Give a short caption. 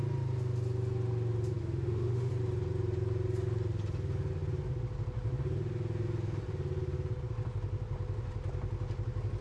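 Vehicle engine running steadily while under way, its pitch dipping and picking back up a few times as the throttle eases and opens again.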